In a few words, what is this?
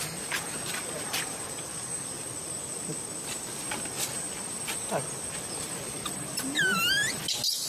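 monkey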